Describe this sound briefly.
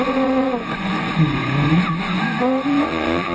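Formula Student race car's engine heard from on board, revving up and dropping back again and again as the car accelerates out of and brakes into the corners of a tight autocross course.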